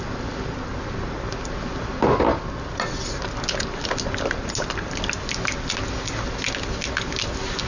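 Wooden spoon stirring a thick, creamy soup in an enamelled cast-iron Dutch oven, with many light irregular clicks and scrapes of the spoon against the pot. A single louder knock comes a little over one and a half seconds in, just before the stirring starts.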